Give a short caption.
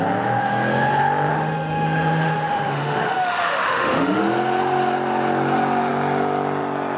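Supercharged Ford Mustang GT V8 with a Borla exhaust drifting: the engine revs high and drops off again and again as the driver works the throttle, with the tyres squealing and skidding.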